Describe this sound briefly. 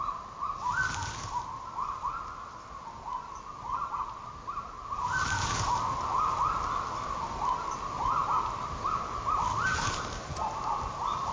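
Several kagus singing together at dawn: a continuous chorus of short, rising, barking notes repeated rapidly and overlapping, with a male and a female duetting, the female's phrase shorter and slightly higher.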